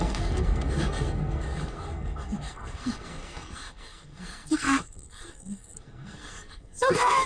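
Tense film soundtrack: a low rumble fades away, then near quiet with small scattered noises. A person gasps sharply about four and a half seconds in, and there is a short frightened cry near the end.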